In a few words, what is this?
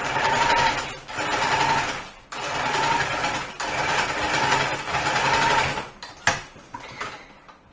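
sewing machine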